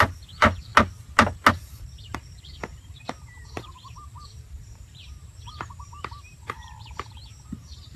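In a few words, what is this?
bamboo knocking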